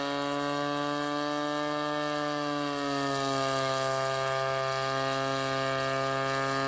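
Twin-supercharged Mazda 12A two-rotor rotary engine in a Leyland tractor, running loud at steady high revs under load while pulling a sled. Its pitch creeps up slightly, dips a little about three seconds in, then holds steady.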